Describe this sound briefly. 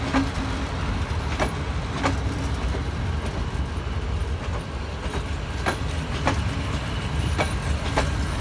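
CFR Class 40 electric locomotive hauling a passenger train of single- and double-deck coaches slowly past the platform, with a steady rumble of the train.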